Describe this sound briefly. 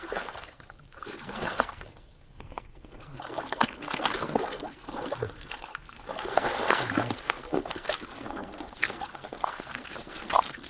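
Shallow muddy pond water splashing and sloshing in irregular surges as someone wades through it and grabs fish by hand.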